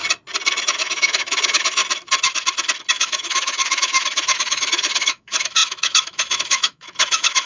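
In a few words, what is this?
metal file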